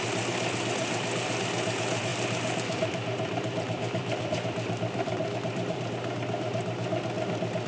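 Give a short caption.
Vintage Sears Kenmore belt-drive washing machine in its agitate cycle: a steady motor and transmission hum with the agitator churning water and clothes.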